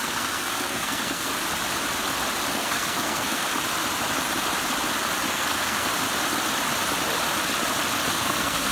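Small creek spilling over a low rocky ledge: a steady rush and splash of running water, growing a little louder toward the end.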